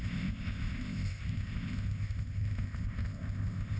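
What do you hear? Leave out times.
Car engine heard from onboard, its revs rising and falling in steps as the car is driven through the turns of an ice track, over a constant rushing noise.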